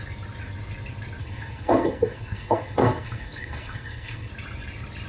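Cloth-wiping of a kitchen counter: a low steady hum with four short sharp taps between about one and a half and three seconds in, the last the loudest.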